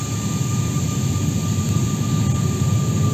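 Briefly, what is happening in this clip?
Aeroexpress ESh2 double-deck electric train pulling out and accelerating away. The rumble of its wheels on the rails grows louder as it gathers speed.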